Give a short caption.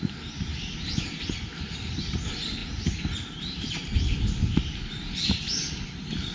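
Many wild birds chirping and calling without a break.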